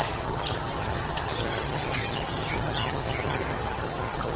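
A cricket chirping steadily, short high chirps about four a second, over a faint low background hum.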